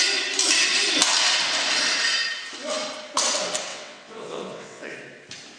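Steel practice swords clashing in a sword-and-buckler exchange: a sharp strike that rings on for about two seconds, with further strikes about half a second in and about three seconds in.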